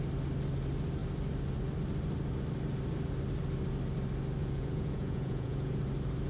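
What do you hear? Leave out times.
Helicopter engine and rotor noise: a loud, steady drone with a strong low hum that does not change.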